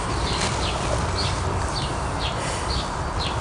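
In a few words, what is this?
bird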